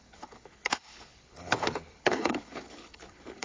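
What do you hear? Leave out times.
Tool cases and tools being handled in a toolbox drawer: a few sharp knocks and clatters.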